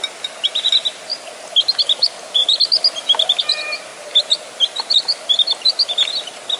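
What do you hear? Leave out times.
Baby chicks peeping.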